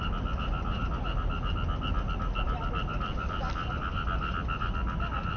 Tamsui River, New Taipei City, Taiwan - Frog calls
Frog calls, Beside the river, traffic sound
Sony PCM D50